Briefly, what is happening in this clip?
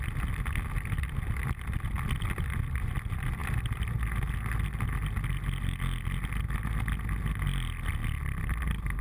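ATV engine running steadily as the quad rides along a rough dirt trail.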